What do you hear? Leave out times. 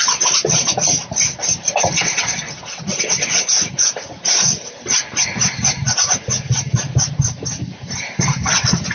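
A stiff paintbrush scrubbing acrylic paint onto a stretched canvas.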